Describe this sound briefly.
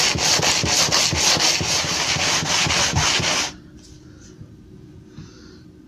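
A planer blade clamped in a wooden jig being rubbed back and forth on wet, worn coarse abrasive paper (about 40 grit) in quick even strokes, honing notches out of the edge.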